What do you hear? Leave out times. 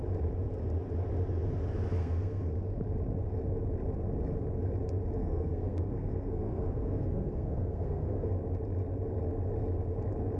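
Wind and road noise on a bicycle-mounted action camera while riding: a steady loud rumble.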